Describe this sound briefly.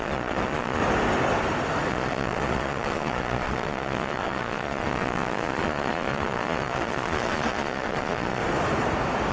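Sea surf breaking and washing up a sandy, rocky shore.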